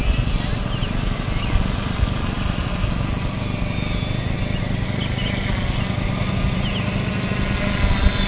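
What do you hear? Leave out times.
Electric motors and propellers of a tricopter carrying a fixed-wing airfoil, flying.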